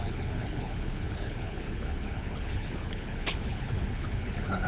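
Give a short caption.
Indistinct distant voices over a steady low rumble.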